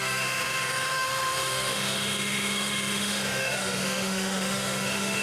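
Off-road vehicle winching through a stuck spot: the winch hauls in a taut cable with a steady whine over the running engine, growing a little stronger about one and a half seconds in.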